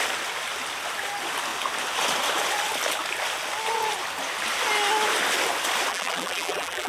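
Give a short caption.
Shallow water washing and splashing over a sandy edge as small waves run in and a spotted seal pup swims through them.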